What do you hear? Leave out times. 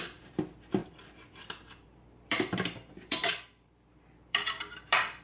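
A knife scraping and clinking against a plate as it slices through a loaf of nut and chocolate chip banana bread. It comes as several quick runs of sharp strokes.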